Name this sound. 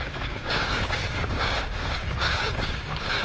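running footsteps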